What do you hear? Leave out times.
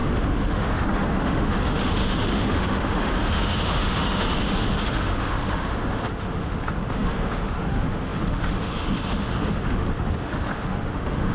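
Wind rushing over a mountain bike's action-camera microphone, mixed with the tyres rolling over rough trail. Frequent short knocks and rattles from the bike run through it.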